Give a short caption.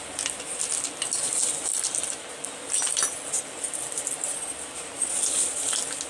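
A metal spoon stirring and scooping wet slate pencils in a coconut shell.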